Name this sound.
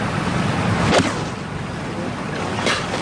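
golf shot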